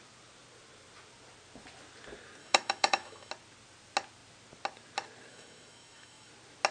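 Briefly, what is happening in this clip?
Sharp clicks of a long-nosed butane utility lighter's spark trigger being worked to light it.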